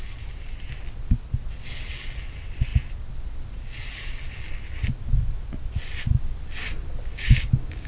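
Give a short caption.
A double-edge safety razor, a Parker semi-slant, scraping through lathered stubble on a scalp in a series of short strokes, about a dozen, each a brief crisp scrape. Soft knocks come between the strokes.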